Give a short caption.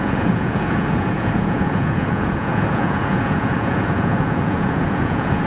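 Steady road noise from inside a car cruising on a highway: a continuous rush of tyres and wind with the engine underneath, unchanging throughout.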